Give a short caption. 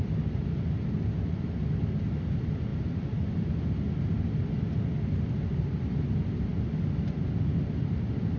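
Jet airliner cabin noise in flight: a steady low rumble of the engines and rushing air, heard through the cabin.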